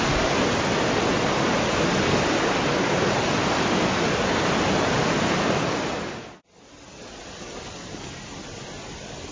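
Steady rushing outdoor noise, like wind or running water, that cuts off sharply about six and a half seconds in and gives way to a quieter, similar hiss.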